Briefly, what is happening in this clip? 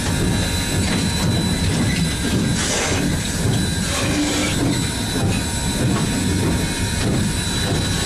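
Steam locomotive No. 630 under way, heard from inside its cab: a loud, steady mechanical din from the running locomotive and its wheels on the rails.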